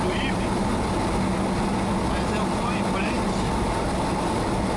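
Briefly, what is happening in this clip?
Steady engine drone and tyre and road noise heard inside a car's cabin cruising at highway speed.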